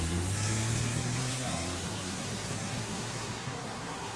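A road vehicle's engine passing close by in street traffic. It swells to its loudest about a second in, then fades away.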